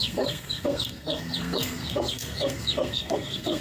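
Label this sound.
chickens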